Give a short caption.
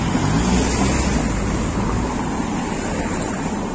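Road traffic on a busy city street: cars and vans drive past close by in a steady rush of tyre and engine noise.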